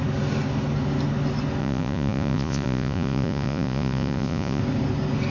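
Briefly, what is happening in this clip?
A steady low mechanical hum with several constant tones, like a motor running nearby, with a few faint clicks over it.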